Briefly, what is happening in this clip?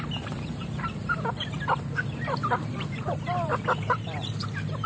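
A flock of young chickens clucking and calling continuously as they crowd around to be fed.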